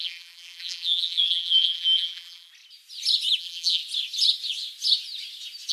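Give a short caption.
Birds chirping and singing.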